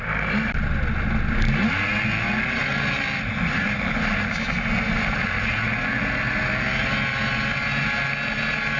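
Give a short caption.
Two-stroke snowmobile engine running hard at trail speed.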